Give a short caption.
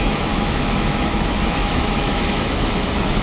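Steady jet aircraft noise across an airport apron.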